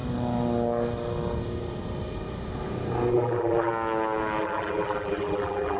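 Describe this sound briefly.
Zlin Z-142C's piston engine and propeller droning overhead during an aerobatic display.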